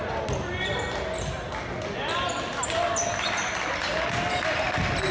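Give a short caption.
Gymnasium crowd and players calling and shouting during a basketball game, with a basketball bouncing on the hardwood floor, all echoing in a large hall.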